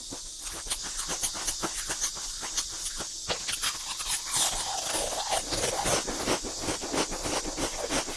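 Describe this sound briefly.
Potato chips being bitten and chewed: a dense run of crisp crunching cracks that goes on throughout.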